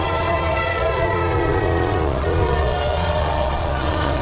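Norfolk Southern freight locomotive's air horn sounding one long, loud chord that drops a little in pitch about two and a half seconds in as the locomotive passes, over the steady rumble of the diesel locomotives. The horn stops near the end.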